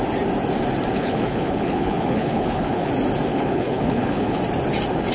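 Steady low rumbling background noise, with a few faint crinkles from aluminium foil being handled about half a second in and near the end.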